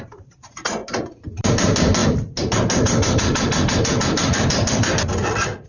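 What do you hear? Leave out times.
Hand tools on rusty steel: a socket ratchet clicking as bolts are backed out of the lawn cart's frame, with scattered metallic clicks and taps.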